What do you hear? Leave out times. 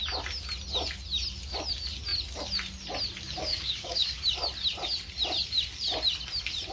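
Chickens: a crowd of chicks keeps up a high, falling peeping, with lower clucks and taps underneath.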